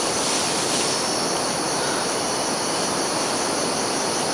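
Steady, high-pitched drone of rainforest insects.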